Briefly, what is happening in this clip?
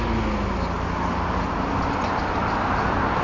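Road traffic going by, one passing car's engine note falling as it passes.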